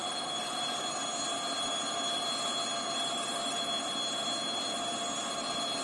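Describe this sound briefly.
2M62 twin-section diesel locomotive running as it rolls slowly past, its two-stroke 14D40 diesel engines sounding steadily with a steady high whine over them. It grows gradually louder as the locomotive comes near.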